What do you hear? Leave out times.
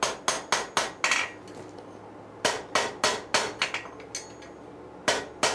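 Hand hammer striking red-hot steel on an anvil while forging, each blow ringing.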